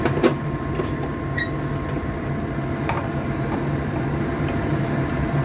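A steady mechanical hum with a few short, sharp clicks: two near the start, one about one and a half seconds in and one about three seconds in.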